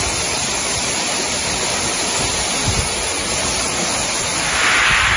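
Steady rushing hiss of a 65 m two-tier mountain waterfall, a little louder near the end and beginning to fade out.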